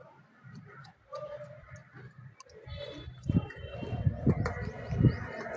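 Small bird chirping in the background, with a few dull low thumps between about three and a half and five seconds in.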